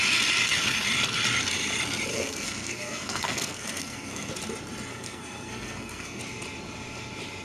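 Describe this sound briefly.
Motorised toy train's small electric motor and gears whirring steadily.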